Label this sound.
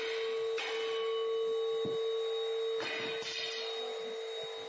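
hammer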